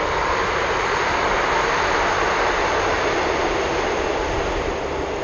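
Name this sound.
train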